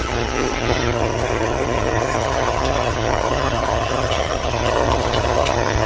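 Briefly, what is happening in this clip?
Handheld gas blowtorch burning steadily, a continuous rushing hiss of flame as it singes loose fibres off oak deadwood.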